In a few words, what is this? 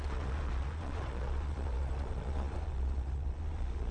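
wind noise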